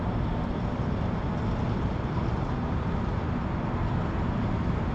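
Steady low rumbling outdoor background noise with no clear pitch and no separate events.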